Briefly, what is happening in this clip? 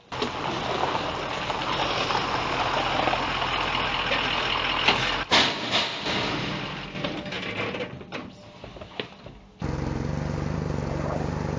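Pressure washer running with a steady hum and the hiss of its spray, rinsing self-etching metal prep off a steel trailer frame.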